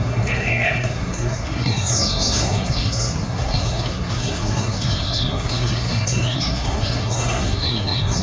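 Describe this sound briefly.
Small cage birds in an aviary chirping and singing: a busy stream of short, high, downward-sweeping notes from several birds at once, over a low steady hum.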